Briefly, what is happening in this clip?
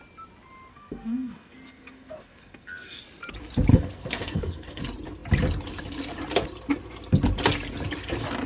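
Sweet potatoes being washed by hand in a plastic basin in a stainless-steel kitchen sink.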